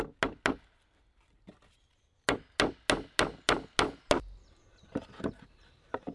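Nails being hammered through green wooden shingles into a roof batten with the poll of a hatchet: three quick strikes, a pause, then a run of about seven strikes at roughly three a second, with lighter knocks near the end.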